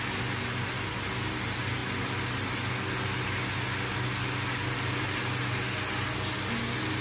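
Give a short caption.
Chicken pieces sizzling in oil and juices in a nonstick frying pan, a steady hiss over a steady low hum.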